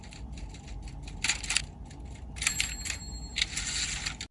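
Three bursts of light metallic clinking with a thin ringing, over a steady low rumble; the sound cuts off suddenly near the end.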